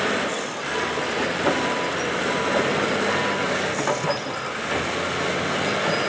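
Caterpillar crawler bulldozer working, its diesel engine running steadily as it pushes dirt and stumps.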